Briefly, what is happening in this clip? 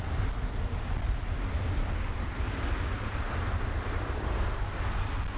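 Airbus A330 airliner's jet engines at takeoff thrust during the takeoff roll: a loud, steady roar with a heavy low rumble, and a faint high whine held through the first two-thirds.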